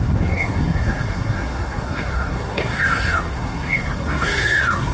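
Twin electric ducted fans of a Skymaster A-10 model jet: a thin whine slowly falling in pitch as it passes low, over a steady low rumble. A few short rising-and-falling chirps sound over it in the second half.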